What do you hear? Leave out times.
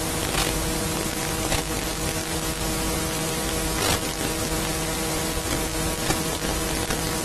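Blank analog videotape playing: a steady hiss with a hum of several tones, broken by scattered clicks and crackles.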